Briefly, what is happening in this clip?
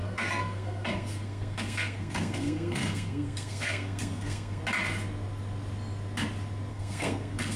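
Metal utensils clacking and scraping against a large round steel tray as chicken shawarma filling is turned and chopped.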